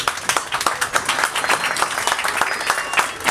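Audience applauding: many hands clapping in a dense, irregular patter that starts a moment in and stays loud throughout.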